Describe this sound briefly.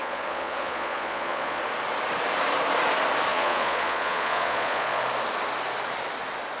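Steady street traffic noise, with a car driving close past.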